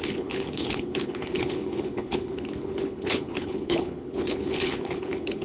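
Folded paper pieces being handled and pressed down on a wooden tabletop: quiet, irregular light taps and paper crinkles, over a faint steady hum.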